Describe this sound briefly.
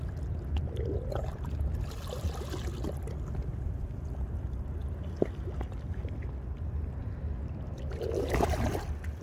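Seawater lapping and trickling among shoreline rocks, in soft splashy washes several times over a steady low rumble.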